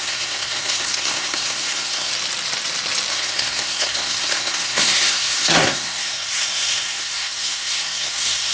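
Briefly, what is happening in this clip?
Chicken and vegetable stir-fry sizzling in a frying pan as the pan is shaken and tossed.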